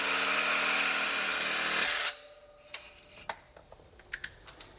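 Cordless reciprocating saw cutting through the hose reel's tapered inlet, running steadily and stopping suddenly about two seconds in. A few light clicks and taps follow.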